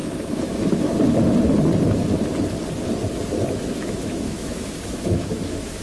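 A low rumbling noise that swells about half a second in and then slowly fades.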